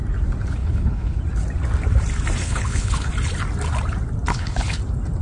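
Low rumble of wind on the microphone, with scattered light clicks and ticks between about two and five seconds in.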